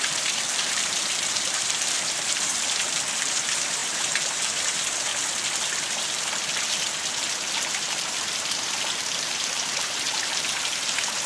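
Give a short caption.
Rain falling steadily: an even hiss with scattered ticks of single drops.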